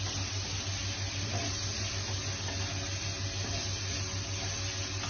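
Carrots and meat sizzling steadily in a wok on a gas burner while being stirred with a wooden spatula.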